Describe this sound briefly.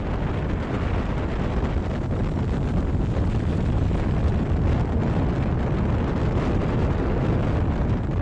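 Wind noise from riding a motorcycle at highway speed, a steady loud buffeting on the microphone with engine and road noise mixed in.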